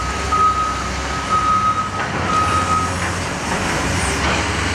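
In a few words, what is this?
wheel loader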